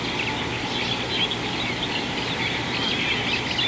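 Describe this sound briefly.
Wild birds calling.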